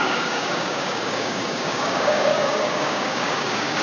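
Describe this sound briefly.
Steady noisy hum of a large indoor show hall with faint crowd chatter.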